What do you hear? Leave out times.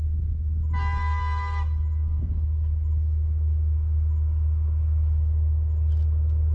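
Diesel train horn sounding as the train approaches along the track.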